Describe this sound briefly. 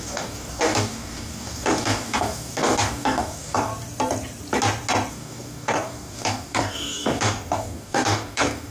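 Water poured into a hot pan of roasted broken wheat (dalia) sizzles softly.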